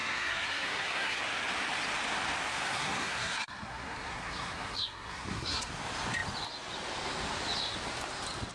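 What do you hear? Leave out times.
Outdoor street ambience.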